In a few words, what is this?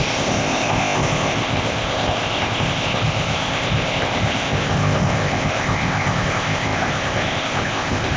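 truck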